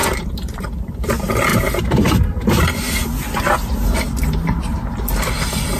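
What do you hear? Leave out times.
Steady low hum inside a parked car.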